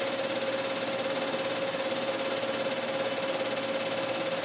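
Manual metal lathe running steadily, its spindle turning the shock shaft, with a constant whine over the machine's running noise.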